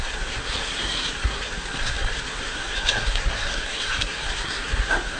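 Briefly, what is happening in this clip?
Water lapping and splashing around a float tube, over a steady low rumble.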